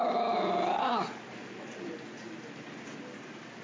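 A schnauzer's long, drawn-out whining call while begging for food, held on one pitch, then dipping and stopping about a second in.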